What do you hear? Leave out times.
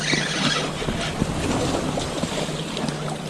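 Wind buffeting the microphone over waves washing against jetty rocks.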